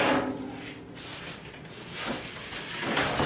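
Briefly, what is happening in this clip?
Foam and cardboard packing being pulled out of a Camp Chef DLX pellet smoker's metal barrel.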